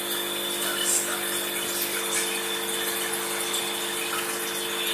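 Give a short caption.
Aquarium pump running with a steady hum over a constant wash of bubbling, splashing water, with faint little ticks of bubbles breaking.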